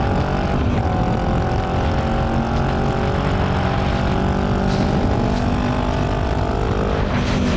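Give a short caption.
2018 Honda Rebel 500's parallel-twin engine, fitted with a Radiant Cycles Shorty GP slip-on exhaust, running steadily at highway cruising speed, mixed with wind and road noise. The engine note shifts in pitch a little a few times.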